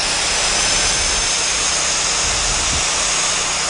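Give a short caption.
Magnetic drill with an annular cutter boring through thick steel plate.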